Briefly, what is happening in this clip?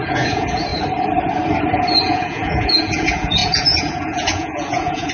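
Bhajiyas deep-frying in a kadhai of hot oil, with a steady sizzle. A perforated metal ladle scrapes and clinks against the iron pan many times.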